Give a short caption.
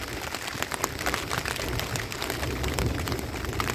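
Rain pattering steadily on tent fabric, a dense haze of fine drop ticks.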